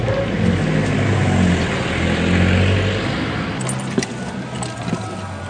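An engine running with a low, wavering hum that fades away about three and a half seconds in. A few sharp clicks and knocks follow.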